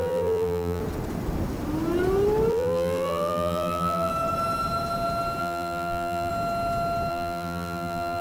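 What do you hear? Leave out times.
Outdoor tornado warning siren wailing over a steady low rush.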